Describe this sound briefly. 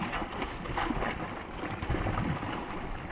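Hooked bass splashing and thrashing at the water's surface beside the boat.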